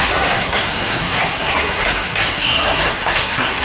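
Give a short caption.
Passenger train coaches rolling past on the track, their wheels clicking over rail joints in a rapid, continuous run of clicks over a steady rumble.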